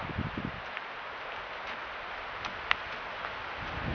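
Rustling and a few low thumps of a deer moving right beside a trail camera, over the camera microphone's steady hiss, with a sharp click about three seconds in.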